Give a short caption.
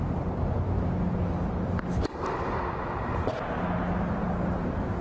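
Steady, loud fan-like rushing noise with a low hum, the sort made by the blowers that keep an air-supported tennis dome inflated.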